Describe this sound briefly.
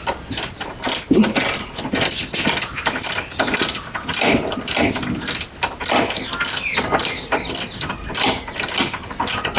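Ratchet wrench clicking in short runs of strokes as it tightens the lower mounting bolt of a motorcycle radiator guard.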